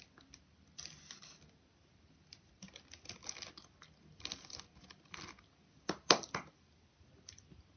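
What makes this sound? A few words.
plastic bag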